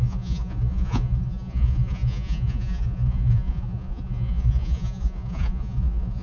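Steady low hum with a few faint taps and rustles of trading cards being handled.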